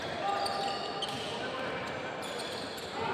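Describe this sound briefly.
Live basketball game in a large arena: a ball bouncing on the hardwood court, short sneaker squeaks, and players' and crowd voices echoing through the hall.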